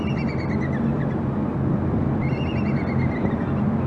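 Bald eagle calling twice, each call a quick run of high, chattering notes that fall in pitch, over a steady low hum.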